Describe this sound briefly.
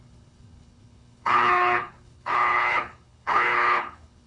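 Mechanical fire alarm horns sounding the temporal-three evacuation pattern.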